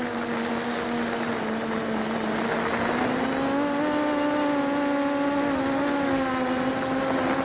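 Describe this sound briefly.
FPV mini quadcopter's motors and propellers whining steadily.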